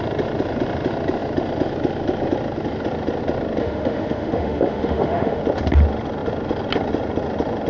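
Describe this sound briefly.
Two-stroke enduro motorcycle engine, a Husqvarna TE 300, heard from the rider's helmet, revving up and down again and again as the throttle is worked over a rocky trail, with a few sharp knocks and clatter from the bike.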